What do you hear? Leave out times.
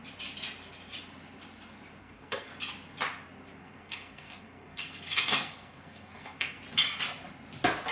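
Utility knife cutting a thin yellow sheet on a vinyl floor, with irregular scrapes, clicks and taps as the cut strips are handled and set down.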